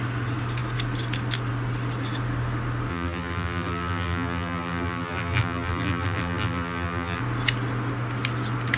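Scattered small clicks and taps of a TV-remote's plastic case and rubber keypad being handled and fitted together, over a steady low hum.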